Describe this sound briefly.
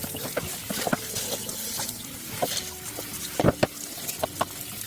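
Kitchen tap running a steady stream of water into the sink over a catfish being cleaned, an even splashing hiss. Scattered sharp knocks come from the fish and tools being handled in the sink.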